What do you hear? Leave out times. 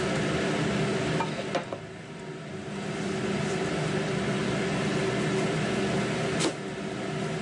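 Loud, steady hum of a running kitchen appliance.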